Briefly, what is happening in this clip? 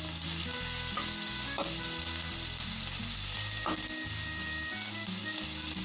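Chopped onions dropped into hot oil in a metal kadhai: a sudden loud sizzle that settles into steady frying.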